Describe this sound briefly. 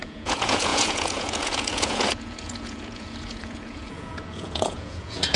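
Dry mesquite wood chips poured and shaken from a paper bag into a metal bowl, a rustling, rattling pour in two spells.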